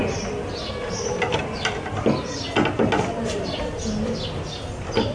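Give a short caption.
A series of sharp metal clicks and taps from a small hand tool being worked into a door lock.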